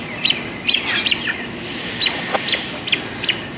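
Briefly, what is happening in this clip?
Songbirds singing: several rapid trills of high, quickly repeated chirping notes, with scattered single chirps between them.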